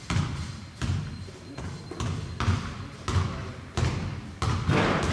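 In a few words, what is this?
thuds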